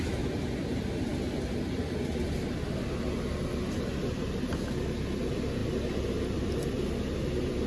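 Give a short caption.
Steady low rumble of a city transit bus running, engine and road noise heard from inside the passenger cabin.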